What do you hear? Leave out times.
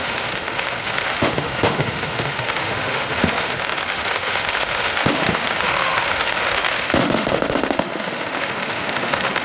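Aerial firework shells bursting in a display.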